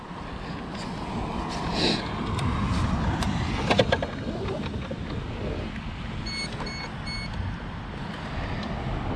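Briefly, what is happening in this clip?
Electric motor of a KTM Freeride E-XC enduro bike whining as the bike pulls away and gathers speed.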